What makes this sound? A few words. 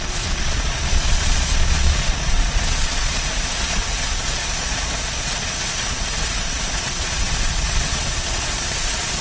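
fountain firework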